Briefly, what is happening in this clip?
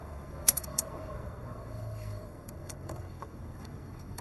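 Sharp metallic clicks from a handheld steel vernier caliper being handled and set against a motorcycle brake disc.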